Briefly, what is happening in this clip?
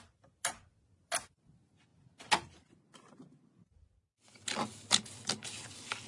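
Slime being pressed and kneaded by hand: first about a dozen separate crisp crackles from a layered avalanche slime.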